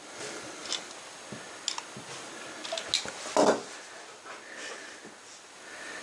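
Steel pliers and a thread tap clicking and clinking together as the tap is unscrewed from a camera's plastic mount thread. A few separate sharp clicks, the two loudest close together about three seconds in.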